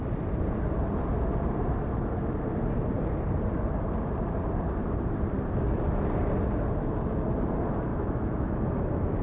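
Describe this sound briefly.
Heavy rain pouring as a steady, loud rushing noise with a deep rumble underneath.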